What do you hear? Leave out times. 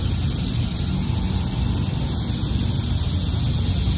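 Steady outdoor background hiss and low hum.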